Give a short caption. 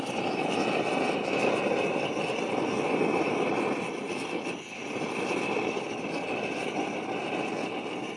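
Gas torch burning steadily on a baseball.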